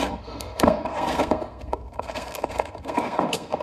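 Rigid plastic card holders clicking and rustling against each other as a stack of cased baseball cards is pulled from a box, with one sharper click about a second in.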